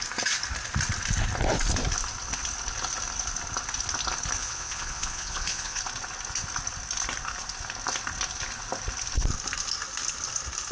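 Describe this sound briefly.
Steady sizzling hiss of food frying in a pan, with scattered crackles and a few louder knocks and rustles of handling.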